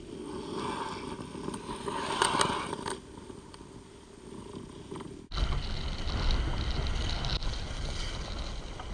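Ice skate blades gliding and scraping over reservoir ice. The sound swells and then fades in the first half. About five seconds in it cuts to a louder, steady low rumble of blades on the ice, with wind on the microphone, as the skater is carried along by a kitewing.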